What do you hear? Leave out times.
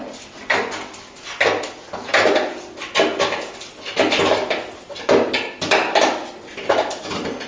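Hand tool prising open the folded edge of a steel car door skin.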